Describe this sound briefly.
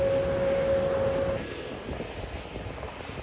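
Jet airliners taxiing, in three edited segments.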